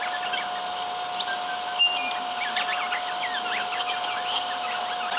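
Birds chirping and calling from the surrounding trees, many short whistled notes overlapping, with one louder single note a little over one and a half seconds in, over a faint steady tone.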